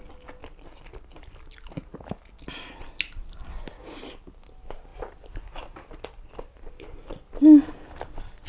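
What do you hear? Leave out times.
Close-miked eating: biting into and chewing battered fried squid, with many irregular crisp crunches and wet mouth clicks.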